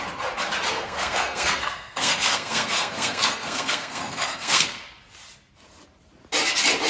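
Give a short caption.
Bastard-cut body file on an adjustable holder rasping back freshly applied lead filler on a steel body-panel joint, in quick repeated strokes.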